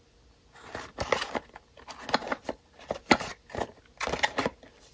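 Hands turning a small cardboard toy box over: soft, scattered scrapes and taps of fingers on the cardboard, coming in short clusters about once a second.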